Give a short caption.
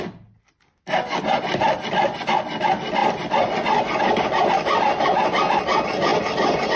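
Jeweller's piercing saw cutting through brass sheet against a wooden bench pin, in quick, even strokes.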